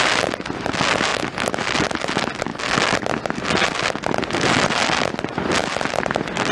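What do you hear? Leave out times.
Fireworks display: aerial shells bursting in a rapid, continuous barrage of sharp bangs, with dense crackling stretches between them.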